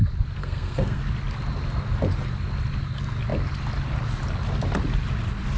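Fishing kayak under way on the water: a steady low hum with faint, regularly spaced ticks.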